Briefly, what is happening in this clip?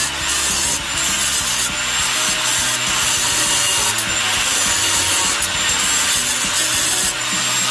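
Angle grinder grinding steel on a vehicle's underside: a loud, steady scraping hiss over a high whine.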